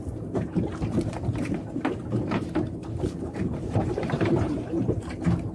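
Fishing net being hauled and handled in a fibreglass boat: irregular knocks, clicks and rustles of net, line and hands against the hull.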